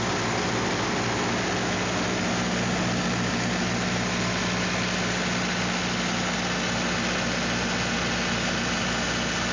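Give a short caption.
Cummins 4BT3.3-G6 four-cylinder turbocharged diesel engine of a 35 kW standby generator set running steadily at constant speed, an even engine drone with no speech over it.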